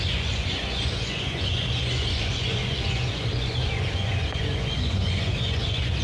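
A dense chorus of many birds chirping and twittering together, with a low rumble underneath and a single sharp click about four and a half seconds in.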